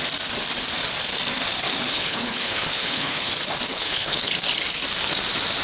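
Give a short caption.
Kitchen tap running steadily into a stainless steel sink, the water splashing over hands rinsing pieces of duck meat under the stream.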